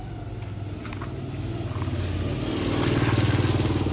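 A motor vehicle's engine running close by, a steady low hum that grows louder to about three seconds in, then eases slightly.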